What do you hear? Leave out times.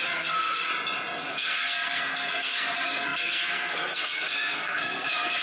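A row of large hanging temple bells being struck by many passers-by with small sticks, the strikes coming thick and irregular and overlapping with the bells' ringing.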